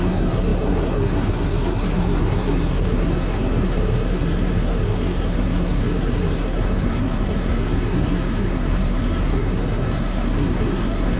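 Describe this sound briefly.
Helicopter cabin noise in flight: the engine and rotor run steadily.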